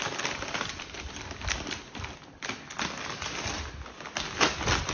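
Brown paper mailing bag crackling and tearing as a boxer dog tugs at it with its mouth while a hand holds the bag, a steady run of rapid rustles and rips.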